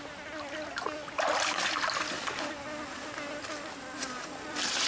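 A flying insect buzzing with a steady, slightly wavering hum. Two short bursts of rustling hiss come over it, about a second in and near the end.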